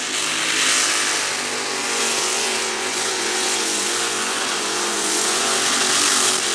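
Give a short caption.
Hot-rod pulling tractor's engine running flat out under load as it drags a weight-transfer sled down the pulling track.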